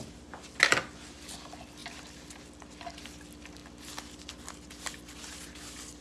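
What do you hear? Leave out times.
Hands in plastic gloves rubbing seasoning paste into whole fish on a wooden cutting board.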